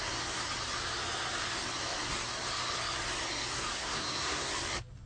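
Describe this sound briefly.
Outdoor power equipment running with a loud, steady rushing hiss.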